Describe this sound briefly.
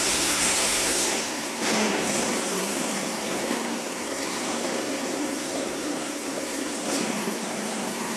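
Steady loud hiss of release agent being sprayed and blown onto the die of a 1250-ton cold chamber die casting machine, misting the air.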